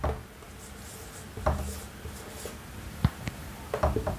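Marker pen writing on a whiteboard: short separate scratching strokes, with a sharp tick about three seconds in and a quick run of strokes near the end.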